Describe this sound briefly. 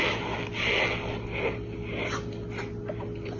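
Mouth chewing a mouthful of dry cornstarch.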